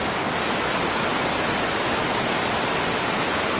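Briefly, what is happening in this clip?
A small river waterfall: water pouring and splashing over rocks in a steady, unbroken rush.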